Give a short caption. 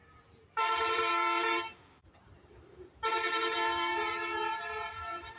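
A vehicle horn sounding two blasts of several steady tones at once.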